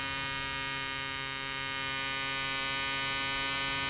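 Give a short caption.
Bixler 2 RC plane's electric brushless pusher motor and propeller in flight, a steady whine picked up by the onboard key-fob camera.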